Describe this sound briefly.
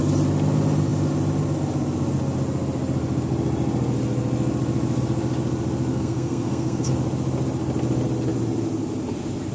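Scania truck's diesel engine running, heard from inside the cab while the truck drives along a gravel quarry road.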